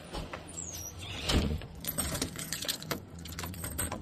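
Keys jangling on a ring and clicking in a door-knob lock as the door is locked, with a louder knock about one and a half seconds in, over a steady low hum.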